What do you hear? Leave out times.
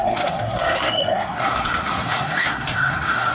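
An emergency-vehicle siren wailing.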